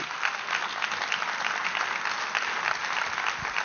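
Audience applauding: a steady patter of many hands clapping that slowly dies down.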